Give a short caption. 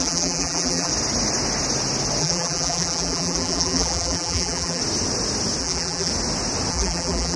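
A dense, steady chorus of summer cicadas buzzing.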